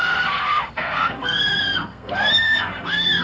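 A woman screaming in terror, about five short, shrill cries in a row, each rising and falling in pitch.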